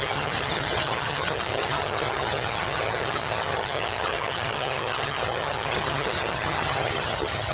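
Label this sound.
river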